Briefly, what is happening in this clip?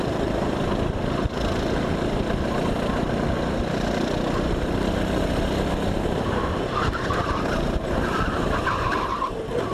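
Go-kart engine running at racing speed, heard from the driver's seat with the steady rush of wind and road noise.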